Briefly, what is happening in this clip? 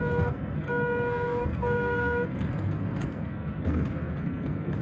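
Maruti Suzuki Alto running on a trial run after an engine change, its engine a steady low drone inside the cabin.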